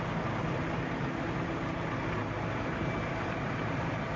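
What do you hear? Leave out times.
Heavy diesel engines of a Komatsu WA320 wheel loader and a tandem-axle dump truck running steadily during snow loading.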